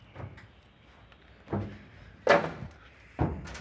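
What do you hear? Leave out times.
Several irregular knocks and thumps.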